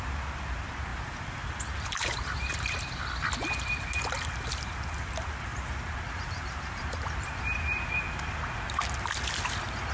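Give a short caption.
Calm lakeside ambience.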